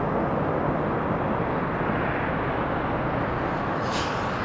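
Distant jet noise from a Boeing 747-400's four turbofan engines as the airliner rolls out along the runway after landing: a steady rumbling roar that slowly fades.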